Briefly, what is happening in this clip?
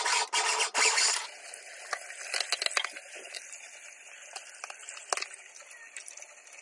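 A steady machine noise.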